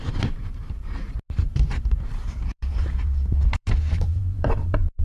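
A few soft, scattered knocks and clicks of handling close to the microphone, over a low steady hum that comes in about three seconds in.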